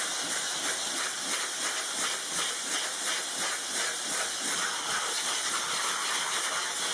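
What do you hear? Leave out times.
Vacuum cleaner running.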